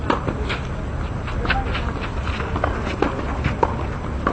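Tennis rally: sharp racket-on-ball hits, two loud ones about three seconds apart, with fainter hits, ball bounces and footsteps on the court between.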